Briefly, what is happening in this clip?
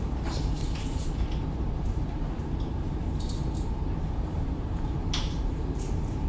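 Steady low room rumble with scattered light clicks and a few short rustling hisses.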